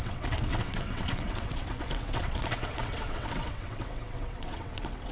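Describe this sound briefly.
Walking street ambience on brick pavement: footsteps clicking over a steady low rumble.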